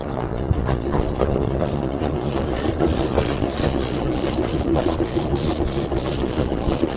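12¼ in gauge miniature steam train running along, heard from on board, with a steady rhythmic beat of about three strokes a second. A faint steady tone joins in about halfway.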